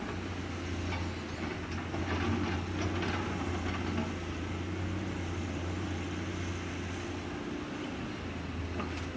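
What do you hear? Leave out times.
Komatsu PC210 excavator's diesel engine running steadily under hydraulic load through a dig-and-load cycle.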